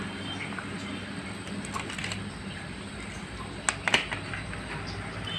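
Metal ladle clicking against the pot and a plastic dish while fish pieces are lowered into simmering broth, with the two sharpest clicks about three and a half seconds in, over a steady low hum.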